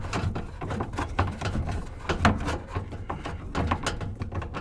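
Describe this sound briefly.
Irregular clicks, knocks and clatter of trim pieces and tools being handled by hand, over a low rumble.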